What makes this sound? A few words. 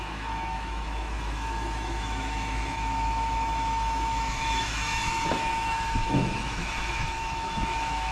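machine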